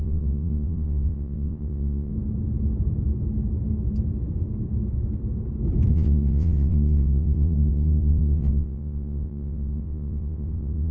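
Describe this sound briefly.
Car driving along a road: a steady low rumble of engine and tyres with a steady hum.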